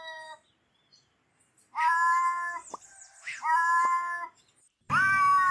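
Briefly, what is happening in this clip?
Domestic cats meowing: a string of separate meows of varying length, opening with a long falling meow.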